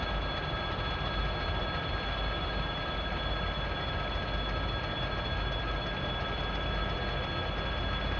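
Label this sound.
train horn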